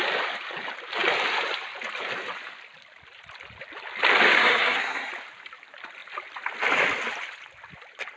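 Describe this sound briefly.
Farmed fish thrashing at the surface of a floating cage.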